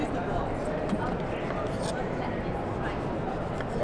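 Kitchen knife cutting a lemon on a wooden cutting board, with a few sharp clicks of the blade meeting the board, over constant crowd chatter.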